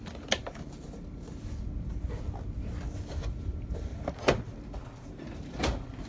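Plastic Chromebook case being handled: a few sharp clicks and knocks as the laptop is turned over and set down on the desk, the loudest about four seconds in.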